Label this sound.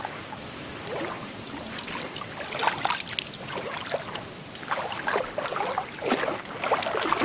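wading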